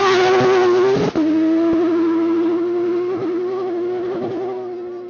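Rally car engine held at high, nearly steady revs, wavering slightly, with a brief break about a second in. It fades out near the end.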